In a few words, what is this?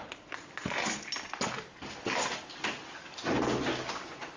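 footsteps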